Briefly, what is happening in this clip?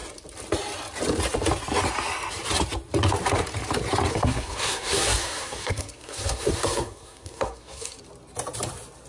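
Unboxing handling noise: a cardboard box and molded pulp packing inserts scraping and knocking on a countertop, with crinkling of the plastic bag wrapped around an electric griddle. The knocks and rustles come irregularly.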